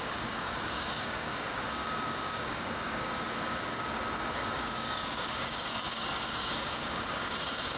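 Class 201 diesel-electric locomotive's EMD 710 two-stroke V12 engine running as the locomotive approaches light engine, with a thin steady whine over the engine noise. It grows a little louder about two-thirds of the way in.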